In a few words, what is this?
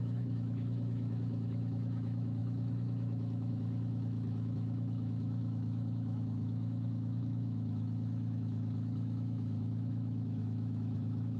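car engine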